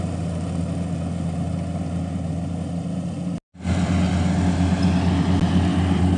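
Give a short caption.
Kubota AR96 combine harvester running steadily while harvesting rice, a constant engine drone.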